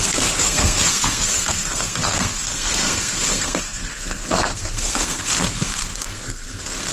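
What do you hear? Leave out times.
Blue plastic tarpaulin crinkling and rustling as it is unfolded and spread out by hand.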